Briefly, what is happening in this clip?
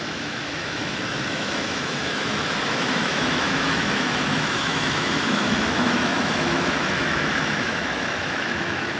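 N-scale model trains running on the layout: the steady rolling rattle of small wheels on track with a low motor hum.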